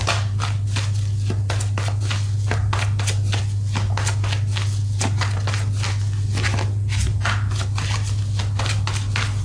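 A deck of tarot cards being shuffled by hand: a dense, irregular run of soft card clicks and riffles, over a steady low hum.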